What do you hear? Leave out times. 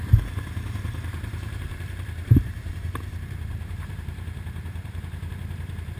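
ATV engines running low and steady.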